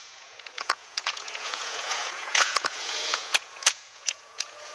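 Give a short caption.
Airsoft replicas firing: about a dozen sharp single shots, spaced irregularly, with short stretches of noise between them.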